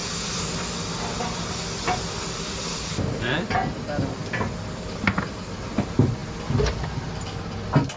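Air spray gun hissing as it sprays paint onto a sewing machine body, stopping about two and a half seconds in. After that a steady low hum carries on with scattered knocks and clatter, then cuts off just before the end.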